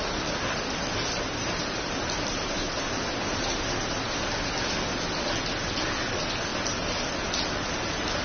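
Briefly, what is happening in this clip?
Steady rain falling on wet paving tiles and concrete.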